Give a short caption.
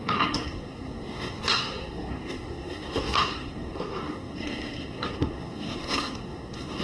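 Kitchen knife slicing a white onion on a plastic cutting board.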